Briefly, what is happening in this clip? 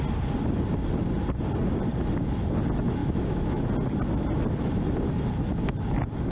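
Wind rushing steadily over the microphone of a bicycle-mounted camera while riding, with road and vehicle noise underneath and a faint steady hum.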